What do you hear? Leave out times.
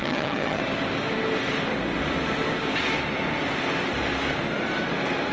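Metal-stamping plant machinery running: a steady, dense mechanical noise with scattered sharp metallic knocks and clanks.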